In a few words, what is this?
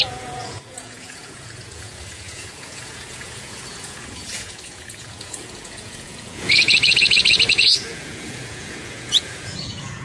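songbird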